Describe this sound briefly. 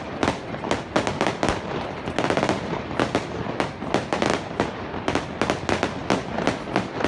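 Aerial fireworks display.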